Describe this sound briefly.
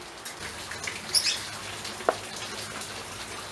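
Electric drill's motor spinning down after drilling into wood.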